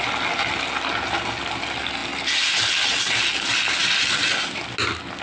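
Hot oil tempering of cumin, pepper, ginger, green chilli and curry leaves sizzling as it lands in cooked rice-and-moong-dal pongal. About two and a half seconds in, a louder scraping as a spoon scrapes the tempering ladle clean, with a single knock near the end.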